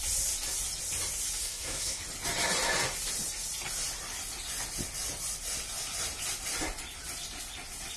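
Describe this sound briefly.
Dog gnawing and chewing on a hard chew treat held in a hand.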